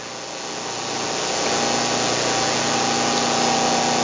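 Steady hiss of room noise with a faint hum, swelling over the first two seconds and then holding level.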